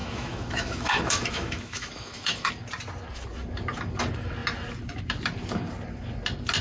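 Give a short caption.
Hand pliers clicking and snipping while thin thermostat wires are worked: a run of irregular sharp metallic clicks.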